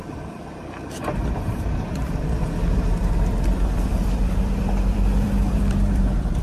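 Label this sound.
vehicle engine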